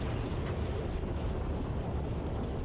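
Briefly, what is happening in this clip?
Heavy diesel machinery running steadily with a low hum.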